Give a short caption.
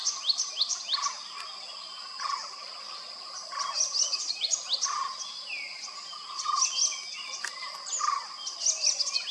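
Wild birds chirping again and again, many calls given as quick runs of high notes, over a steady high-pitched drone that never lets up.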